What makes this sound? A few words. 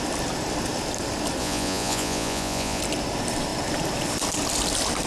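ambient noise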